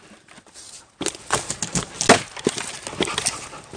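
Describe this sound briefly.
A Fiskars splitting axe chopping Douglas fir firewood rounds.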